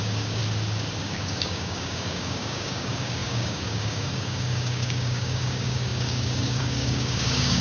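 Steady rain falling on foliage and a wet road. Near the end a vehicle approaches on the wet road and grows louder.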